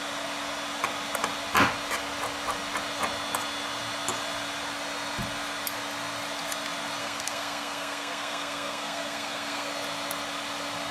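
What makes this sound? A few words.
screwdriver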